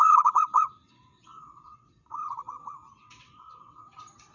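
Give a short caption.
Zebra dove (perkutut) cooing.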